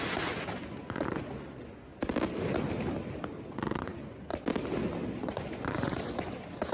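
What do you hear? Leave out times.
Aerial fireworks display going off overhead.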